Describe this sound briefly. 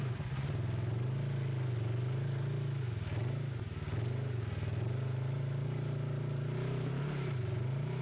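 Polaris RZR side-by-side's twin-cylinder engine revving up and down under load as it crawls up a rock ledge.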